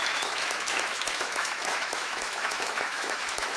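Audience applauding: many people clapping in a steady, dense patter.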